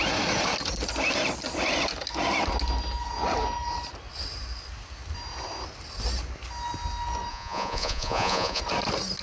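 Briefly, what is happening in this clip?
Electric motor and drivetrain of a radio-controlled scale rock crawler whining in stop-start bursts as it drives, with many clicks and knocks of the chassis and tyres over rough ground.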